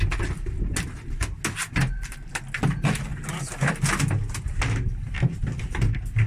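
A landed dorado (mahi-mahi) thrashing on a boat deck, its body slapping the deck in a rapid, irregular run of sharp knocks over a low rumble.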